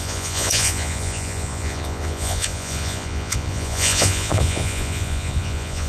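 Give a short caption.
Fishing rod and reel being handled and cranked: a few sharp, light clicks spread over a low steady rumble.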